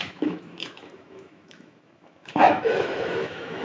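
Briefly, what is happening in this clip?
Close-miked mouth sounds of someone chewing a meal of rice and fish curry: wet smacks and clicks coming irregularly.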